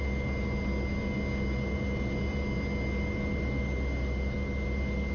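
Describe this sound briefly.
AgustaWestland Merlin helicopter heard from aboard: its three turboshaft engines give a steady high whine over a loud, even rotor and transmission drone, holding the same pitch and level throughout.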